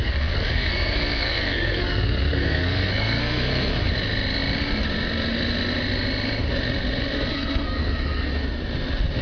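Adventure motorcycle's engine pulling away and accelerating, its note rising and falling in pitch as it gathers speed, with steady road and wind noise.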